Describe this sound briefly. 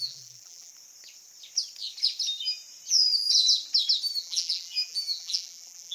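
Blue-rumped parrot (nuri tanau, locally called puling) kept as a decoy bird, calling in rapid runs of short, high-pitched chirps.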